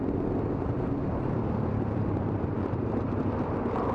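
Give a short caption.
Dirt bike engine running under way, its pitch rising and falling with the throttle and gear changes, over a steady rushing noise.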